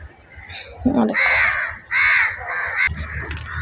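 A bird calling twice: two short calls a little under a second apart, starting about one and a half seconds in.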